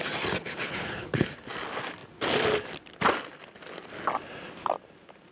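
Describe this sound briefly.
Polystyrene foam insulating panels being handled and fitted onto a wooden beehive top: foam scraping and rubbing against wood.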